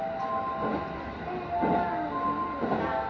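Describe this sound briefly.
Kintetsu 23000-series Ise-Shima Liner express running at speed, heard from the driver's cab: a steady rumble of wheels on rail with clacks as the wheels pass over rail joints.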